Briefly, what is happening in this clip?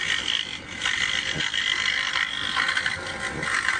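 A power woodworking tool running and cutting wood: a loud, rough, continuous noise that wavers in level throughout.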